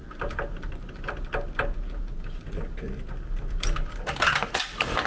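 Small clicks and rattles of wire connectors and terminals being handled and pushed together inside a furnace's metal control compartment, over a low steady hum. About four seconds in comes a louder stretch of scraping and rustling.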